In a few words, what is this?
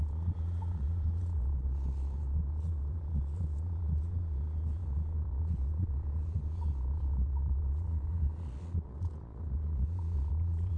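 drone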